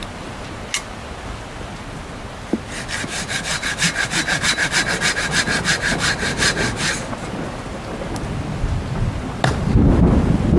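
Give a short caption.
Hatchet chopping into the trunk of a dead standing pine.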